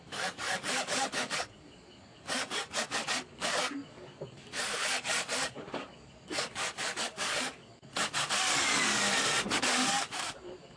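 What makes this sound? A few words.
cordless drill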